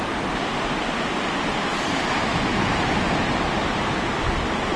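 Steady wash of sea surf on a beach, mixed with wind on the microphone.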